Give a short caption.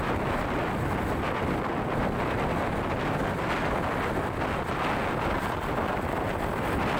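Steady wind rush on the microphone mixed with road and traffic noise from a moving vehicle driving through light city traffic.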